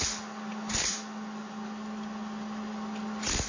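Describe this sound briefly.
MIG welder laying a long series of short tack welds on a rusty steel headlight bucket.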